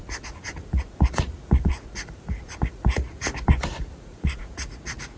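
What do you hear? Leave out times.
Pen nib scratching on paper in quick, irregular handwriting strokes.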